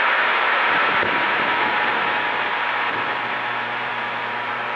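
CB radio receiver on channel 28 with its squelch opening suddenly on a keyed carrier that carries no voice: a steady hiss with a low hum and a faint steady tone, slowly easing in level.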